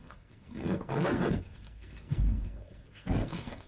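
Zipper of a stuffed fabric backpack being pulled shut in several short strokes, with a sharp thump a little past three seconds in.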